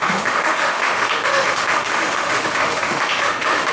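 Audience applauding: dense clapping from many hands that builds up in the first half second and then holds steady.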